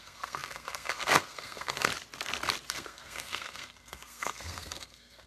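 Padded paper mailer crinkling and rustling as it is pulled and worked open by hand, with one sharp, louder crackle about one and a half seconds in.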